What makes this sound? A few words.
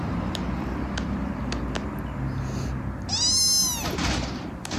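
kitten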